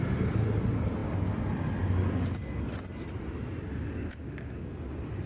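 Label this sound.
traffic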